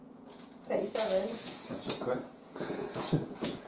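Brief vocal sounds with no clear words from a person, mixed with light clicks and taps of small objects being handled on a table.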